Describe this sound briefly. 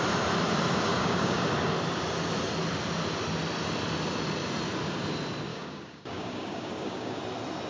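Boeing 737-400 airliner's CFM56 turbofan engines running at taxi power as the jet rolls close past.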